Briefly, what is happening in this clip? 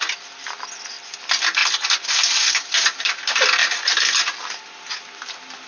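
Small clicks, taps and rustles of a 1999 Johnson 9.9 two-stroke outboard's carburetor body and its loose parts being handled and set down on a cloth-covered table.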